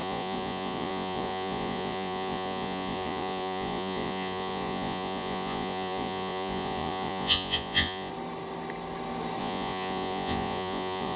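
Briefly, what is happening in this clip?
Steady hum of a running electric motor or machine, holding several fixed pitches, with a few sharp clicks that come in pairs.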